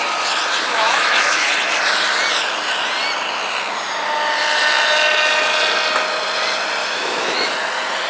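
A radio-controlled model airplane flying, its motor and propeller making a steady drone that drifts slightly in pitch, with a few faint short chirps over it.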